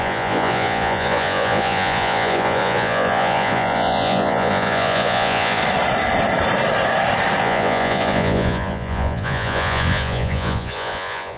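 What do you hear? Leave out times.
Electric 1/8-scale RC cars driving hard on loose dirt, their brushless motors and drivetrains whining and rising in pitch as they accelerate.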